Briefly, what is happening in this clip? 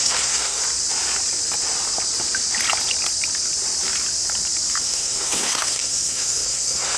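Water sloshing and trickling as hands wash and squeeze crickets in a wok, with scattered splashes and clicks, over a steady high buzz of insects.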